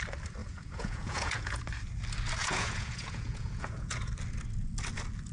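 Wooden matches scratched against the side of a matchbox: several short, sharp strikes, the loudest about two and a half seconds in, over a steady low rumble.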